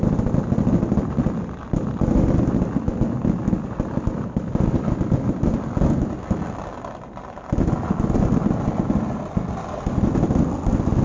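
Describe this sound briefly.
Kerala temple-festival fireworks (vedikettu): a dense barrage of firecrackers and aerial shells going off in rapid succession, an almost unbroken rattle of bangs.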